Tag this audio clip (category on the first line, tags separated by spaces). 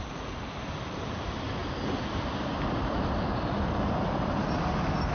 Soundscapes > Urban
vehicle bus